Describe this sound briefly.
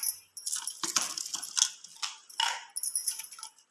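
Small plastic storage containers, wrapped in plastic film, being handled inside a plastic bucket: several short knocks and crinkly rustles, with quiet gaps between them.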